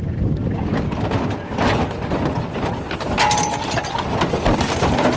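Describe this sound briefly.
Vehicle driving off-road, heard from inside the cab: a steady low engine and road rumble.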